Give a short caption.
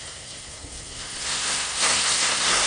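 Dry rice straw rustling and crackling as harvested stalks are gathered up by hand, in irregular swells.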